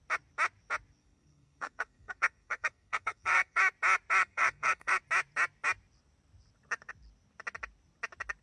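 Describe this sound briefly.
Hand-blown Reyoka duck call sounding strings of rapid quacks, runs of a few to over a dozen notes with short pauses between.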